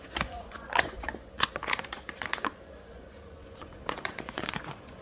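Brown paper food wrapping crinkling and rustling as it is unfolded by hand, in scattered sharp crackles that thin out in the middle.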